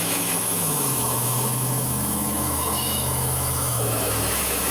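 Flush gun blasting through a badly fouled cooling system on a 3.8 V6, a loud, steady rushing hiss with a low hum beneath it.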